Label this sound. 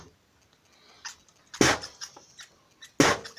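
rat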